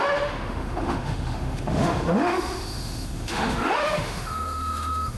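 A Case steam traction engine rolling slowly forward toward a small gasoline engine that is running on the ground ahead of its drive wheel. Over a steady low rumble, a pitch rises sharply about four times, roughly every two seconds, and a thin steady high tone sounds briefly near the end.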